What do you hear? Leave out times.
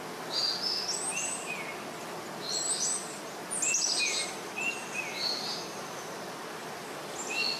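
Wild birds calling over a steady outdoor background hiss: short falling chirps repeated in twos and threes, with higher, sharper calls between them.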